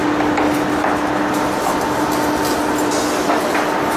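Heavy-duty face lathe running with a steady hum, and a few sharp metallic clinks over it.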